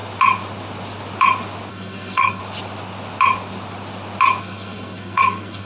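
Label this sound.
metronome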